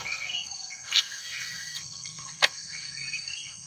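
Steady high-pitched drone of insects along a tropical riverbank, with a bird calling twice with a short rising phrase. Three sharp clicks stand out, about a second or so apart.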